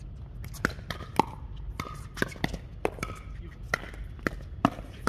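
Pickleball paddles striking a hard plastic ball in a fast doubles rally: a rapid, uneven string of sharp pops, roughly two a second.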